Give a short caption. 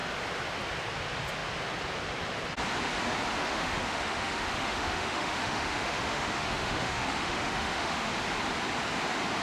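Steady loud rushing of falling water, a waterfall or cascade.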